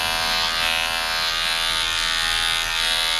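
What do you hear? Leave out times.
Electric hair clippers buzzing steadily as they cut short hair close to the scalp.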